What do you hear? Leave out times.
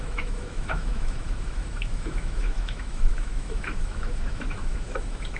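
Small irregular clicks and taps on a plastic fishing kayak over a low steady rumble.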